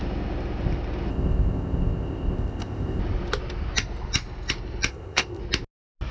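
Hand tools working on a boat engine's wiring and linkages: a run of about eight sharp clicks, roughly three a second, about three and a half seconds in, over a steady low rumble. The sound cuts out for a moment near the end.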